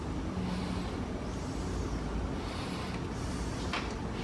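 Steady low rumbling background noise, with a single sharp click about four seconds in.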